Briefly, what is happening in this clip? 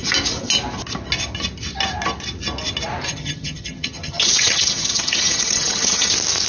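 A toothbrush scrubbing a wet steel bicycle frame, scratching with sharp clicks as it knocks the tubes.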